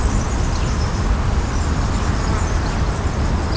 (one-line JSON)
{"title": "Povoa Das Leiras, church bells from Candal - church bells from Candal", "date": "2012-07-19 12:00:00", "latitude": "40.85", "longitude": "-8.17", "altitude": "715", "timezone": "Europe/Lisbon"}